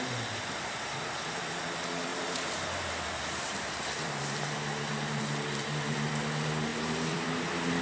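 Engine running steadily: a low hum whose pitch shifts a few times, over a steady hiss.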